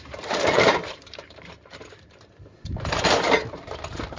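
Steel planetary gears and a planet carrier from a Kato HD512E excavator's final drive clinking against each other and the metal basin as they are scrubbed by hand in oily wash liquid, with the liquid sloshing. Two bursts of handling, about half a second in and about three seconds in.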